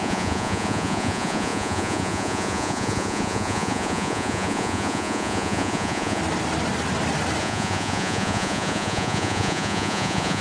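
Channy combine harvester cutting ripe paddy: its diesel engine and its cutting and threshing machinery run together in one steady, unbroken mechanical noise.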